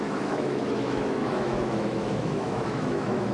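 A pack of NASCAR K&N Pro Series stock cars at racing speed, their V8 engines blending into one steady drone of several overlapping engine notes.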